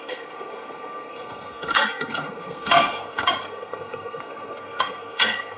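A white plastic spatula knocking and scraping against a stainless steel pot while stirring and breaking up a block of instant noodles in liquid. There are about half a dozen sharp knocks in two clusters, starting about one and a half seconds in. Under them runs a faint steady whine from the induction cooktop.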